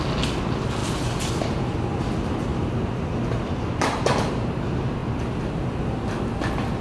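City street background: a steady low rumble, with a few short sharp knocks, the loudest about four seconds in.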